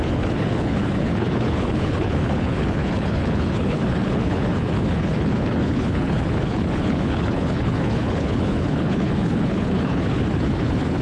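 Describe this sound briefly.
Cessna aircraft in steady flight: a continuous loud engine drone under heavy wind rush buffeting the tail-mounted camera's microphone.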